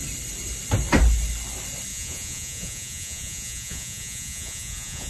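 Two knocks about a second and a half apart, the second with a heavy low thud, followed by a steady faint hiss.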